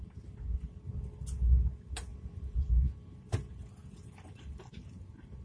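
Low rumble of an Airbus A350's cabin noise as the airliner taxis onto the runway, swelling twice, with two sharp clicks.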